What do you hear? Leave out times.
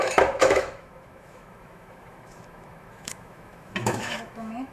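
Metal kitchen utensils clattering and scraping against a steel roasting tray as food is handled.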